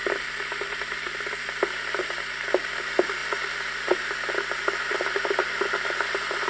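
Electric 2-litre kitchen kettle heating water: a steady hiss with irregular small pops and ticks that come more often near the end.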